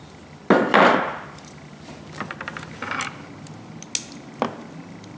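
Two sharp metal clanks with a ringing tail about a second in, as steel hand tools knock on the workbench. A few light clicks follow as a freshly reassembled quarter-inch ratchet is handled.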